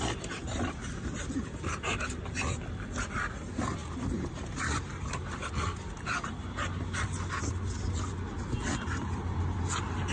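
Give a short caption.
Pit bull-type dogs fighting at close range: a busy run of short, sharp dog noises.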